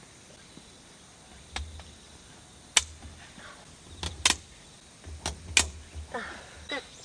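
Folding field cot being assembled: its metal leg bars snap into the frame in a series of about six sharp clicks, with dull thumps of handling.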